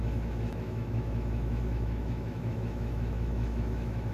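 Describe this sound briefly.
A steady low mechanical hum with a faint hiss over it, unchanging throughout; no crunching or chewing stands out.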